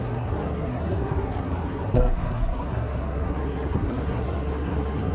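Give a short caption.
Mercedes-Benz E200 sedan idling with a steady low hum.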